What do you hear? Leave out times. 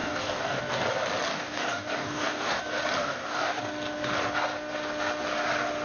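Wet/dry shop vacuum running with a steady motor whine while its hose nozzle sucks up sand from a stage floor.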